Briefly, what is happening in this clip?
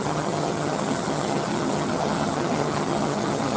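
Kamo River in spate after heavy rain, its muddy floodwater rushing steadily along the channel and over its low weirs.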